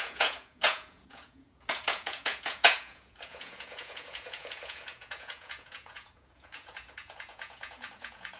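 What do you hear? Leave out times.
Plastic clicking and rattling from a Bop It Extreme toy being worked by hand, its controls and spinner clicked over and over.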